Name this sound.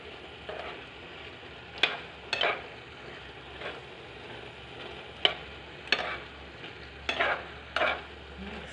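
frying pan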